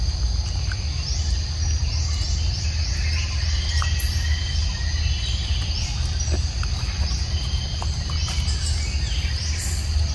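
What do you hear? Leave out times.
Tropical forest ambience: a steady high drone of insects with repeated short rising bird chirps, over a steady low rumble.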